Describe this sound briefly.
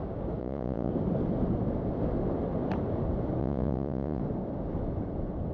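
Glacier-fed alpine river at flood stage rushing over rapids around a whitewater kayak, a continuous dense roar of churning water, with wind buffeting the microphone.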